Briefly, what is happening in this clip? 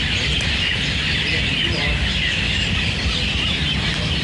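A dense chorus of many birds chirping at once, continuous throughout, over a low rumble of wind on the microphone.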